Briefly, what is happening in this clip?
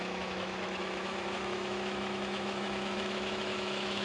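Case IH MX285 hot farm pulling tractor's diesel engine running flat out under load, pulling the sled.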